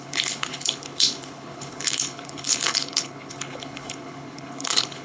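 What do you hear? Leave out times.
Kitchen prep sounds: scattered light clinks and knocks of utensils and dishes.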